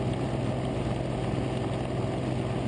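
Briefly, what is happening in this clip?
A small craft's engine runs loud and steady at cruising speed over water, with wind and spray noise.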